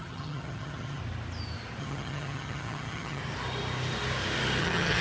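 Street traffic: steady engine hum of passing vehicles, growing louder over the last couple of seconds as one comes closer.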